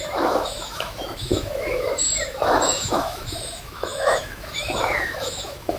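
A child breathing hard in short puffs while doing sit-ups on the grass. A faint high chirp repeats about twice a second behind it.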